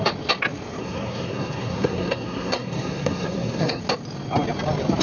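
A handful of sharp metallic clicks and clinks, irregularly spaced, from a lever-type valve spring compressor being worked over the valves of a diesel cylinder head, steel on steel.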